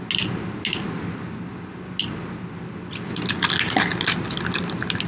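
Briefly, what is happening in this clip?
Plastic baggie crinkling as hands handle it. A few separate crackles.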